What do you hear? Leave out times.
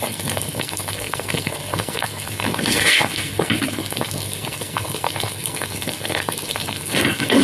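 A utensil scraping and knocking against a frying pan at irregular intervals as the cooked bitter melon stir-fry is scooped out of the pan, over a faint sizzle.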